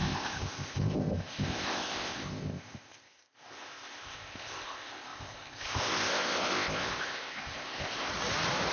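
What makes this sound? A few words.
waves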